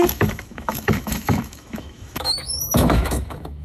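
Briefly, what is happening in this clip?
Sneakers stepping along the wooden slats of a raised bike-trail ramp.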